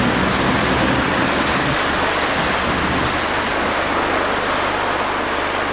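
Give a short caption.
Road traffic noise: a steady wash of passing cars.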